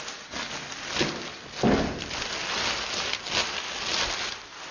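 Plastic film being pulled and crumpled off a cardboard box: irregular rustling and crinkling, with a sharp thump against the box about two seconds in.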